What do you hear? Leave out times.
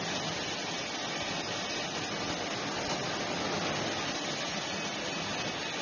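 Steady whirring and hissing of an automatic popcorn bottle filling, capping and labelling line running.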